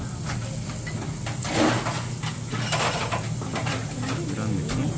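Restaurant dining-room ambience: a steady low hum, with scattered clinks and knocks of tableware and faint chatter from other diners; one louder scrape or rustle about two seconds in.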